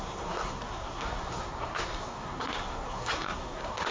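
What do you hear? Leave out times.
Footsteps crunching on a gravel trail at a steady walking pace.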